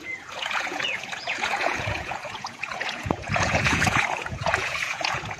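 Pond water sloshing and splashing around a person's legs as he wades thigh-deep, in uneven surges with each stride, growing heavier from about two seconds in.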